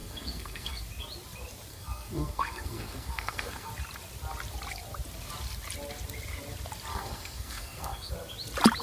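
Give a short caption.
Water sloshing and dripping as a wire-mesh net trap is lifted and handled in a shallow, weedy ditch.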